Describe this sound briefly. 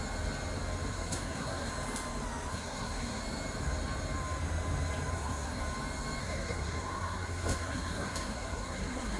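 AirCraft PowerGlide cordless hard floor cleaner running, its twin microfibre pads spinning on ceramic tiles.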